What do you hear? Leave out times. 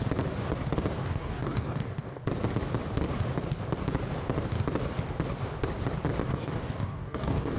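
Fireworks finale barrage: many aerial shells bursting in quick, overlapping succession, a dense and unbroken run of loud bangs.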